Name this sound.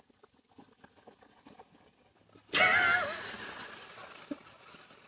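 animal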